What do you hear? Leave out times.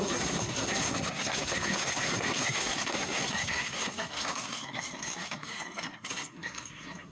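A horse-drawn carriage rattling as a trotting horse pulls it over rough grass.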